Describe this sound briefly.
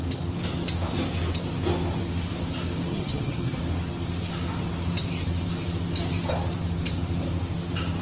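River prawns sizzling in hot oil in a metal kadai over a high-flame gas burner, while a metal spatula scrapes and clinks against the pan as they are turned, with many short sharp ticks. A steady low hum runs underneath.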